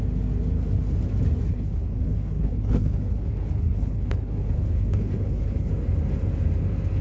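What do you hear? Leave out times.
MAZ-226 midibus engine running, heard from inside the passenger cabin as a steady low rumble whose pitch drifts slowly.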